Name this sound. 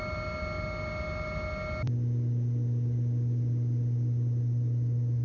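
helicopter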